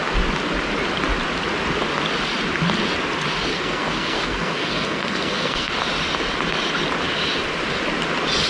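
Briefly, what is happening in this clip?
Steady rain falling on a flowing river, a constant hiss of water with scattered drop ticks.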